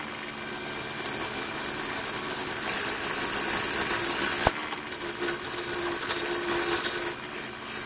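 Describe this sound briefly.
Turning gouge cutting the outside of a large jacaranda bowl spinning on a wood lathe: a rushing, scraping noise of shavings coming off. It swells and drops again and again as each cut starts and stops.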